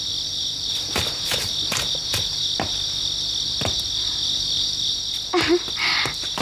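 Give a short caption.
Crickets chirping steadily as a night-time background.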